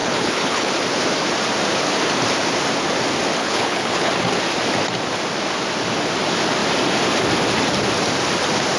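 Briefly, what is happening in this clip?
River whitewater rapids rushing and churning around an inflatable raft as it rides through them: a steady, loud rush of water that swells a little now and then.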